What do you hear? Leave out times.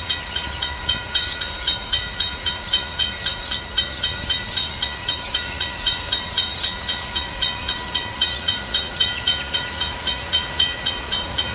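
Level-crossing warning bell ringing in quick, even strokes.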